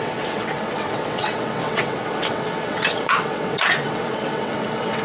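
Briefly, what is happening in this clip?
Scattered metallic clinks and taps of hand tools and parts against the boat's steel frame.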